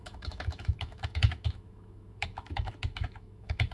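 Typing on a computer keyboard: two quick runs of keystrokes with a short pause between them, as a web address is entered.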